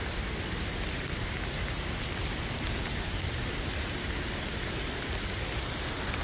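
Steady rain, an even hiss, with a few single drops standing out as sharp ticks.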